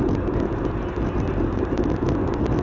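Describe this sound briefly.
Steady road and engine noise of a car driving on a highway, heard from inside the cabin, with no change or distinct events.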